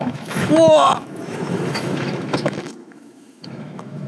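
Tesla Model S Plaid electric car launching hard from a standstill and accelerating away. A loud rush of tyre and road noise peaks about a second in and fades over the next two seconds as it pulls off, with no tyre chirp.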